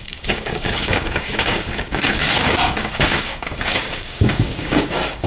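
A paper envelope being opened and handled: irregular paper rustling and crinkling, loudest about two and a half seconds in.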